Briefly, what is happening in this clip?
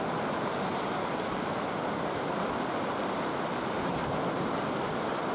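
Sea waves washing and breaking over low rocks.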